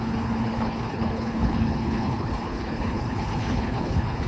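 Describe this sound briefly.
New York City subway train of R46 cars moving slowly on an elevated track.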